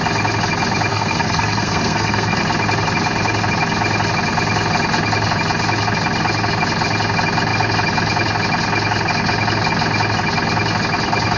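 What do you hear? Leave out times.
Optare Solo bus's diesel engine idling, steady and loud with a regular pulsing beat, sounding terrible; the uploader takes it for a worn-out, poorly maintained engine.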